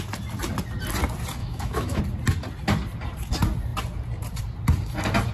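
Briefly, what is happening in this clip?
Basketball bouncing on a concrete driveway: irregular single bounces and dribbles, several sharp thumps.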